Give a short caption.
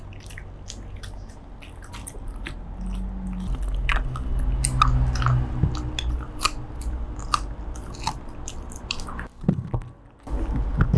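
Shiba Inu biting and chewing a dried meat-stick treat.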